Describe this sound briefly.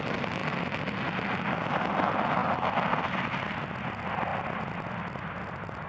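Panavia Tornado's twin RB199 turbofans running on full reheat through the take-off roll.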